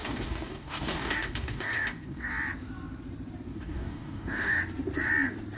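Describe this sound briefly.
Domestic pigeons cooing in their loft at feeding time, while a bird gives about eight short, clear calls in quick sets.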